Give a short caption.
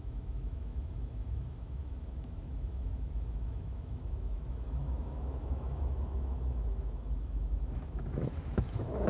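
Inside a parked car: a steady low rumble.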